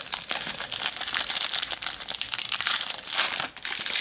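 A Panini Adrenalyn XL trading-card packet being torn open by hand: steady crinkling and tearing of the wrapper.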